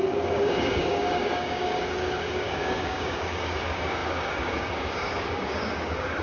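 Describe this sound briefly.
A JR Series 383 limited express electric train pulls out of the station and gathers speed. Under its running noise a whine rises slowly in pitch, and the sound fades away as the last car moves off.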